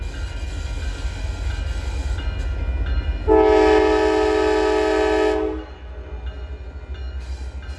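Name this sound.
train horn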